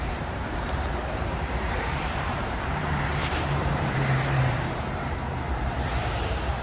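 Steady road traffic rumble, with a Transperth A-series electric train approaching along the line. A low hum comes in about three seconds in, and there is a single sharp click about three and a half seconds in.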